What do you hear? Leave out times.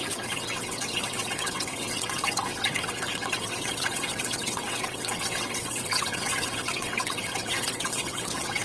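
Aquarium water trickling and dripping steadily, with many small splashes and a low steady hum underneath.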